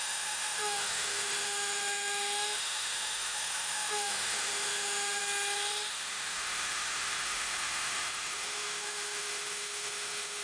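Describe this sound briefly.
Router spindle of a Mostly Printed CNC milling aluminum with an end mill, a steady high whine over a hiss.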